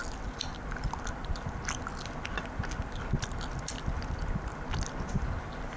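A child chewing a mouthful of instant noodles close to the microphone, with scattered small wet mouth clicks and smacks.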